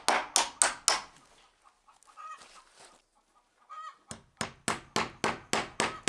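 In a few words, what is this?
engine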